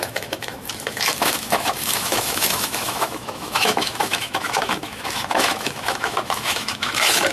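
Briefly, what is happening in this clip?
Trading card pack wrappers crinkling and being torn open as the packs are handled, with irregular sharp crackles and snaps.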